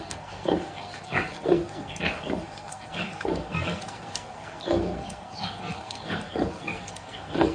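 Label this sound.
pig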